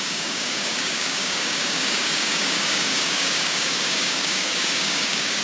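Storm-force wind rushing through trees and foliage, a steady roar of leaves that swells a little midway.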